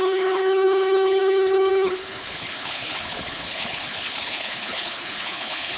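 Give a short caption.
Steam locomotive hissing steadily.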